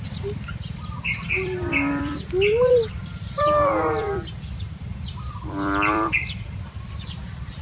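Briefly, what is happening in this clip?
Frogs calling after rain.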